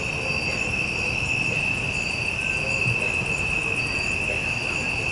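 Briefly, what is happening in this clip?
Night chorus of crickets and other insects: a steady high trill, with short chirps repeating in a regular rhythm above it.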